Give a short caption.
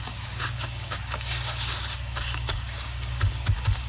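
Paper being handled and glued down on a desk: faint rustles and light taps over a steady low hum.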